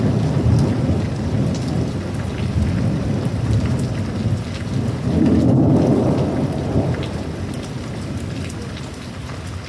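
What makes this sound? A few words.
thunderstorm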